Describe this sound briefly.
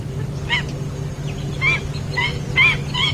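Wetland birds giving short, scattered calls.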